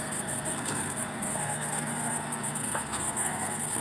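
Steady hiss of light rain outdoors, with a few faint ticks and a low, even hum underneath.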